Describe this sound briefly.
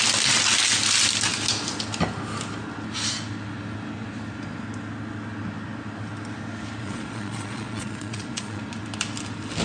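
Crusty sourdough loaf being sliced with a serrated bread knife on a plate.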